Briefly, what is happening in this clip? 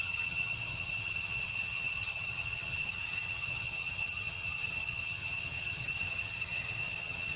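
Steady, unbroken high-pitched insect chorus drone, holding one pitch throughout, with a low rumble underneath.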